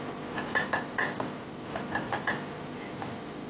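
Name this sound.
metal clinks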